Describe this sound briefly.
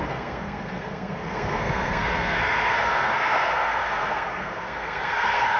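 Freight train's container wagons rolling fast over the rails, a loud steady rumble and rattle of wheels that swells and dips as the wagons go by. After two abrupt cuts, a passenger train runs in on the near line, growing louder.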